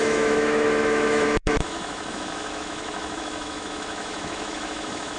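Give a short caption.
Motorboat engine running steadily under way, a constant drone over the rush of water and wind.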